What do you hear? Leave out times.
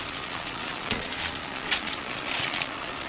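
Mushrooms sizzling and crackling in a frying pan on an induction hob as the tamari cooks off, over a low steady hum, with a couple of light knocks.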